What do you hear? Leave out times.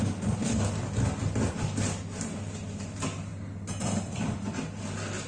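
Bread knife sawing back and forth through the crisp crust of a sourdough loaf, rasping and crackling in runs of quick strokes with short pauses. The strokes thin out as the cut finishes.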